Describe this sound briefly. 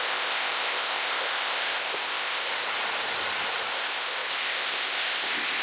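Rushing water of a mountain stream and its cascades, a steady, even rush that does not let up.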